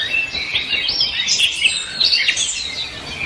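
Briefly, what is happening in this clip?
Many small birds chirping and twittering in a dense, continuous chorus of short chirps and quick trills.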